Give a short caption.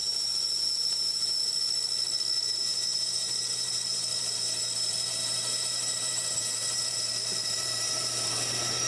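Woodworking bandsaw running.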